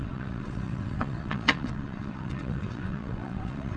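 A few sharp clicks and taps from handling a scooter's plastic body panels and tools: three short clicks a little over a second in, the last the loudest, over a steady low hum.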